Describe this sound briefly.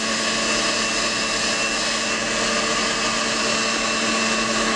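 Electric stand mixer running steadily with a constant motor hum, its beaters whipping cake batter in a stainless steel bowl.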